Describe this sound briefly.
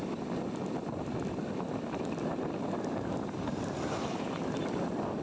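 Loud, steady wind noise buffeting the microphone on a moving motorcycle, an even rushing that stays the same throughout.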